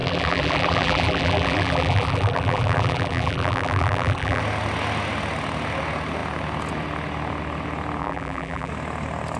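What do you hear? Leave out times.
Airbus A400M's four TP400-D6 turboprop engines at takeoff power, their eight-bladed propellers droning as the airlifter makes its takeoff roll and lifts off.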